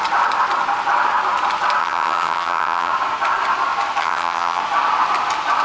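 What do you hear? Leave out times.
Model Union Pacific passenger train rolling along its track: a steady whirring rumble of small metal wheels on rail, with scattered light clicks.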